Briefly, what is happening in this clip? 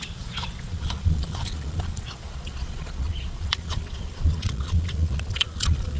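People chewing food with their mouths, with many short wet clicks and smacks over a low rumble of chewing.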